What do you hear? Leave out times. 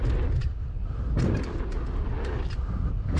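Wind rumbling on the camera microphone, with hissing surges of skis or a board sliding over snow.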